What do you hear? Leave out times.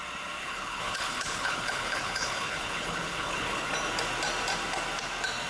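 A 1997 Nissan Altima's 2.4-liter four-cylinder engine idling rough, typical of its cylinder 4 misfire, with a steady whine that sounds like the alternator, which the owner suspects is a bad alternator bearing.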